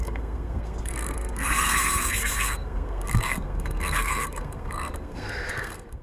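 Spinning reel being wound in several spurts, its gears whirring, over a steady low wind rumble on the microphone. The sound fades out near the end.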